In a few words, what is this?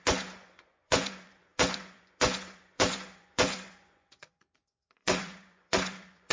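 pistol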